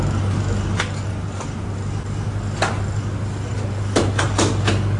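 Steady low hum of bakery machinery, with a few sharp knocks and clatters scattered through it, several of them close together a little over three and a half seconds in.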